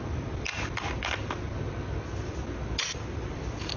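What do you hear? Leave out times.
Hands handling skincare packaging: scattered sharp clicks, taps and crinkles from small glass bottles, paper and cardboard boxes.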